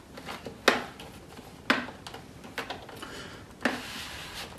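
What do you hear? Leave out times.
Plastic cable-trunking cover being slid up the wall and pressed into place over the cables: faint scraping and rubbing, with scattered clicks and knocks.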